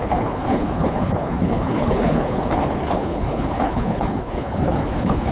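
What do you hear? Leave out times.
An LNER High Speed Train running past at low speed.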